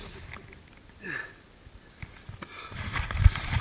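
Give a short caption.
Rustling and bumping of snow and clothing against a helmet camera close to a person's face, with soft breaths.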